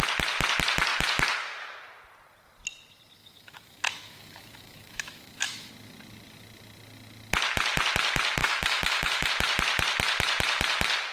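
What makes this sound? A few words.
rifle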